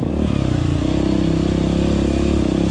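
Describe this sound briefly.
Honda CRF250F dirt bike's single-cylinder four-stroke engine running under load. It revs up and eases off again and again as the rider works the throttle.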